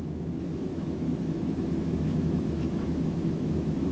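Steady low rumble of room background noise, with a few faint squeaks of a felt-tip highlighter drawing along a line on a textbook page.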